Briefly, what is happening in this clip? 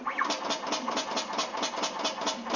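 LX-P800 soft-silicone label dispensing machine running.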